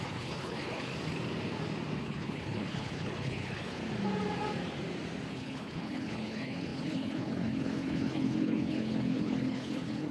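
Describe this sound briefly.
City street traffic.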